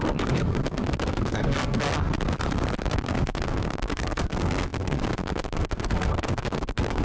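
Yamaha Vixion's 150 cc single-cylinder four-stroke engine running steadily at cruising speed, heard from on board the moving motorcycle with wind and road noise.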